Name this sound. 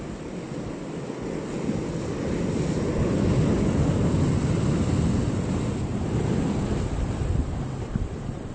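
sea surf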